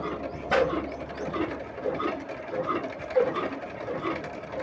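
Old single-cylinder stationary diesel engine running with a steady, loose clatter of about two beats a second, with two sharp knocks, one about a second in and one a little after three seconds.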